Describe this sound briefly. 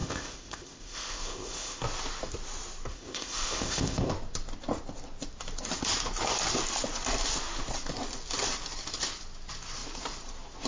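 Plastic shrink-wrap being torn and crinkled off a sealed trading-card box, with scattered sharp taps and knocks of cardboard boxes being handled.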